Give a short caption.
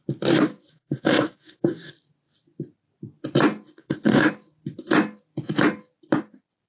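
Kitchen knife cutting through an onion onto a plastic cutting board.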